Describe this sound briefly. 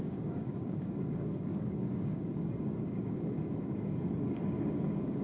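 Steady cabin noise inside a Boeing 747-8 on approach with its flaps extended: engine and airflow noise heard from a seat over the wing, mostly low, with a faint steady whine above it.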